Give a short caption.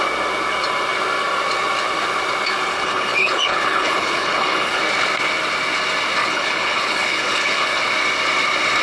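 Potato harvester's hopper and conveyor running steadily, a machine hum with several steady whining tones. A few sharp knocks of potatoes tumbling against the metal.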